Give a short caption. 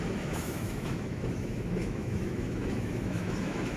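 Freight train passing at very close range.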